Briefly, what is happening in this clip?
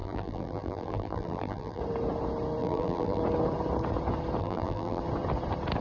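Wind rushing over the microphone of a moving motorcycle, with the engine's steady hum underneath.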